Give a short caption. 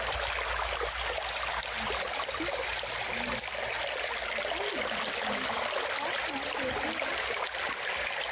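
Shallow, fast stream rushing and babbling over rocks and pebbles, heard close to the water, steady throughout.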